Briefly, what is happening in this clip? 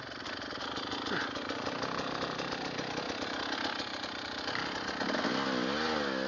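Dirt bike engines running on a trail ride.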